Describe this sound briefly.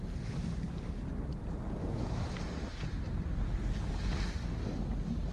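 Sailboat under sail: heavy wind rumble on the microphone over water rushing and hissing along the hull and through the wake.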